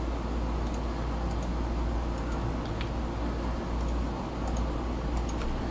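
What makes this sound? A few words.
keyboard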